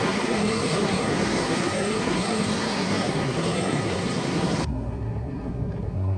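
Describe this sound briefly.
UH-60 Black Hawk helicopter running on the ground with its rotors turning: loud, steady turbine engine noise with a high whine.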